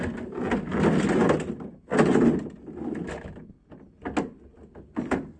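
Plastic toy dump truck scraping and sliding over a ribbed pickup-bed liner in two long rubbing stretches, followed by a few sharp plastic knocks.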